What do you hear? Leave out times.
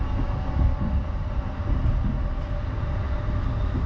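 Inside a Chuo Line electric commuter train running at speed.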